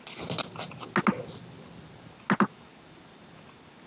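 Computer mouse clicks: three quick pairs of sharp clicks in the first three seconds or so.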